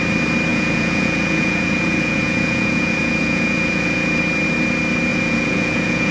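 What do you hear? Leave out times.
DeWalt D55168 15-gallon, 1.6 hp air compressor running: a loud, even motor-and-pump drone with a steady high whine over it.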